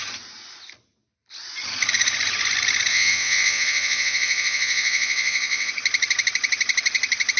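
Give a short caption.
Bimetal hole saw in a Rogue Fabrication tube notcher, spun fast by a drill, cutting a notch into an oiled steel tube: a steady, high-pitched grinding of the saw teeth on the metal.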